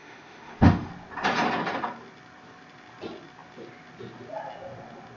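A single sharp knock about half a second in, followed shortly by a brief rattling scrape lasting under a second, then a few faint clicks.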